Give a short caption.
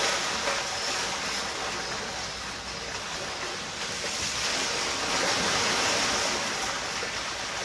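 Water splashing and sloshing as Asian elephants bathe and roll in a pool.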